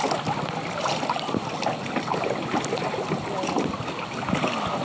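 Soft river water sounds around a small craft drifting on the river: light lapping with scattered small splashes and ticks.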